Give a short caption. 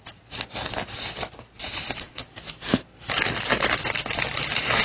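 Trading cards being handled on a table: scattered light clicks and rustling.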